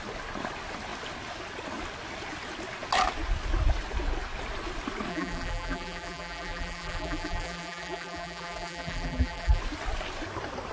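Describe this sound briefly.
Water running over a rocky stream bed, a steady rushing hiss.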